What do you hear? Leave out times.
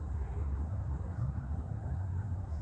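Outdoor ambience: a steady low rumble, with a few faint, short high bird chirps scattered through it.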